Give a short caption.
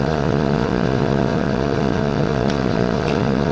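Tractor engine running steadily, heard from inside the cab.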